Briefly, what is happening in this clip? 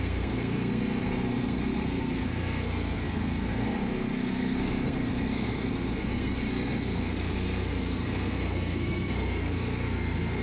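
ATV engine running steadily while riding over a gravel track.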